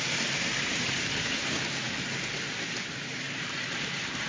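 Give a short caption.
Electric model trains running on a layout: a steady rattling hiss of small metal wheels on the rails over a low motor hum, swelling now and then as trains pass close.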